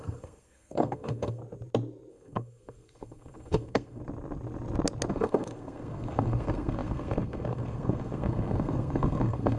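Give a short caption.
Mountain bike descending a rough forest trail.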